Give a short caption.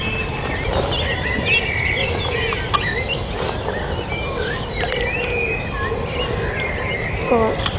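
Dawn chorus: many songbirds singing and calling at once.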